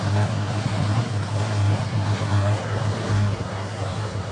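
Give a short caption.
Automatic car wash heard from inside the car.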